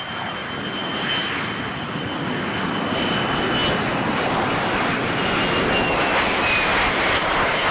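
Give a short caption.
McDonnell Douglas MD-80-series airliner's rear-mounted jet engines rolling out on the runway just after touchdown. The engine noise grows steadily louder, and a thin high whine slowly falls in pitch.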